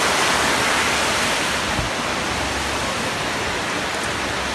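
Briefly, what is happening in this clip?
Glacier-fed mountain river, swollen with meltwater, rushing over rocks and rapids in a steady, even rush of water.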